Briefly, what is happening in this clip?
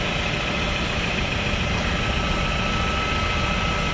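Steady engine idle with a faint whine from the hydraulics as the cattle catcher body's rear loading ramp lowers on a Mahindra Bolero.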